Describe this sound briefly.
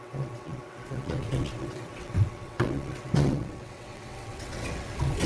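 Hand pop-rivet gun worked in repeated squeezes, with clicks and knocks, as rivets are set through the PVC ceiling trim.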